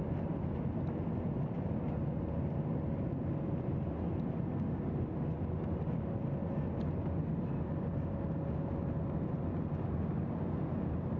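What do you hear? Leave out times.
Jet airliner cabin noise at a window seat in flight: the steady rush of the engines and the air over the fuselage, with a faint steady hum.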